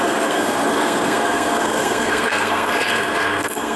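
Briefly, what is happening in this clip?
Ajax pillar drill running with a steady motor hum while a twist drill bores holes through mild-steel valve chest covers, with scratchy cutting noise from the bit.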